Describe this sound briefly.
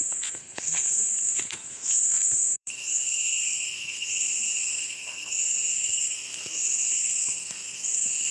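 Forest insect chorus.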